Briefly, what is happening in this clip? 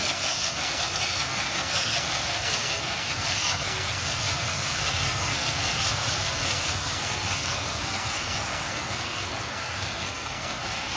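FS Class 740 steam locomotive running light at low speed, hissing steam with a fast, even chuff.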